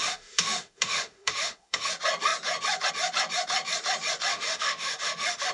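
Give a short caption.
Mill file draw-filing a steel flintlock barrel, smoothing the freshly installed stainless touch hole liner flush.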